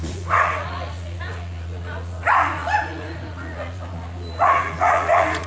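A dog barking in short, sharp barks: one about half a second in, another about two and a half seconds in, then a quick run of four near the end, over a steady low hum.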